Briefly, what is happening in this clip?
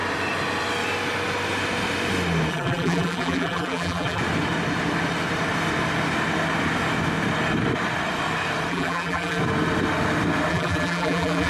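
Heavy diesel farm machinery running under load.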